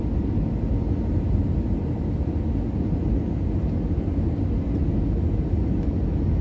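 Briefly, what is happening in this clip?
Airbus A320ceo cabin noise on approach, heard at a window seat beside the engine: a steady, even rumble of jet engines and airflow, mostly low.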